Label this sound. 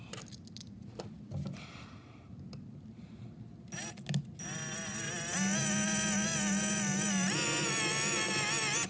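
cordless drill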